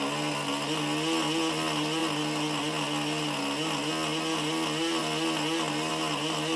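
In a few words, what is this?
glow engine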